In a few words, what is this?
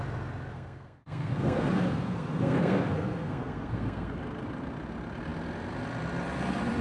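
car engine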